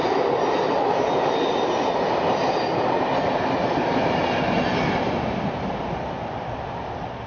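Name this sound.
train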